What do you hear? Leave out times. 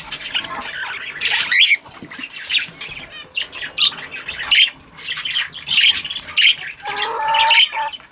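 Budgerigars chattering in a cage.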